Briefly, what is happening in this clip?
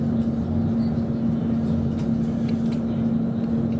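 Tram interior noise.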